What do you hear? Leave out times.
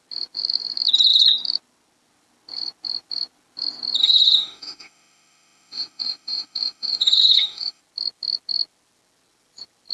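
Katydid calling.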